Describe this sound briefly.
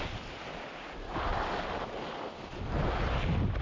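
Wind buffeting a GoPro's microphone as a skier descends, over the hiss of skis sliding on snow.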